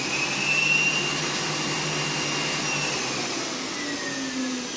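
CNC lathe spindle running fast with a high whine that climbs in pitch, holds for about two seconds, then falls away near the end, over the steady noise of the tool taking a facing cut across the end of the spinning stock.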